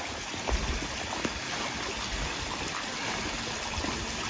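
Steady, faint rush of flowing stream water, with a couple of brief low thuds about a second in and near the end.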